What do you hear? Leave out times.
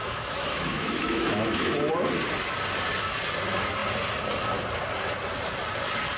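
Battery-powered Thomas & Friends toy engines running on plastic track: a steady whirring rattle from their small motors and wheels.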